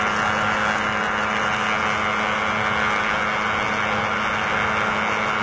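Onboard sound of a 150 cc single-cylinder underbone motorcycle running at steady high revs at speed, with wind rushing over the microphone. A second such bike is running close ahead. The engine note holds level, with no gear change or let-off.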